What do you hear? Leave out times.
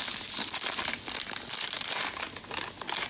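Cook-up seasoning packet crinkling and rustling as the seasoning is shaken out over the rice.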